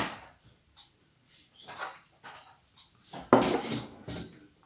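Kitchen handling noises: a sharp knock at the start, a few soft clunks, and a louder clatter about three and a half seconds in, from cupboards and things being moved on the counter.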